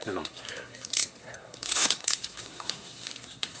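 Crinkling and rustling of packaging being handled, with a few short crackles about one and two seconds in.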